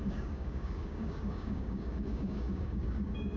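Metro train running between stations, heard from inside the carriage: a steady, loud rumble of wheels and running gear. A few brief high tones come in near the end.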